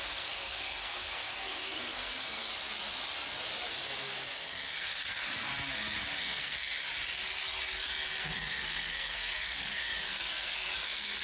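Corded electric pet hair clippers running steadily while shaving a puppy's fur, a steady buzzing hiss that grows a little louder about halfway through.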